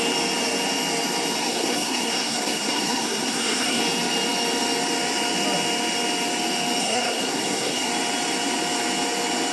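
Indian mixer grinder (mixie) running steadily, its jar grinding a wet masala paste.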